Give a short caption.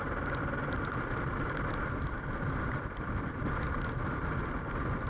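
Suzuki XF650 Freewind's single-cylinder engine running at a steady cruise of about 55–60 km/h, mixed with wind rush on a chest-mounted action camera's built-in microphone.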